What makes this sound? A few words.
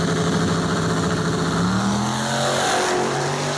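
race car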